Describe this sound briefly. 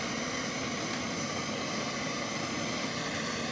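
Hand-held MAPP gas torch burning steadily with a constant hiss.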